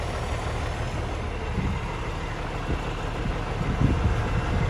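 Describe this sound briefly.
Heavy diesel engine of a 2000 International 9200i dump truck running at idle, a steady low drone.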